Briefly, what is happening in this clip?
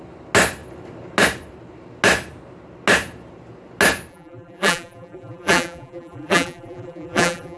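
Blacksmith's hand hammer striking hot high-carbon steel on an anvil, drawing out a square punch taper.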